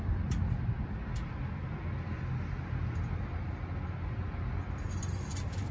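Dodge Ram's 5.7 Hemi V8 running at a steady idle, with a few light clicks as the metal oil dipstick is slid back into its tube.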